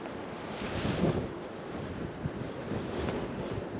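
Strong wind buffeting the microphone in uneven gusts, with a stronger gust about a second in.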